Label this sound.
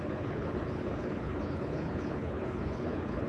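ambience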